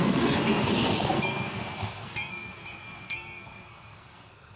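Regional diesel railcar passing close by and running on away, loudest in the first second and fading steadily as it moves off. A few sharp clicks and a thin high tone sound in the middle as it goes.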